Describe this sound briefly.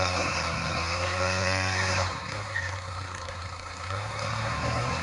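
JCB 3DX backhoe loader's diesel engine idling steadily.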